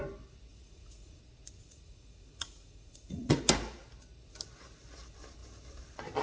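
Kitchen utensils clicking and knocking against cookware: a few scattered light clicks, with the loudest pair of knocks about three and a half seconds in.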